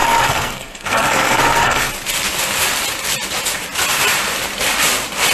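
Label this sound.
sewing machine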